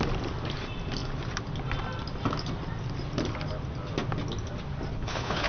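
Wire-mesh strainer baskets clinking and knocking against the pot rim and a plastic colander as boiled shellfish are lifted out and drained, with water running off the mesh. A steady low hum and background voices run underneath.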